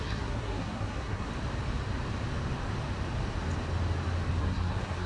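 Steady road noise inside a car driving on a highway: a low rumble of tyres and engine, with the low hum getting stronger near the end.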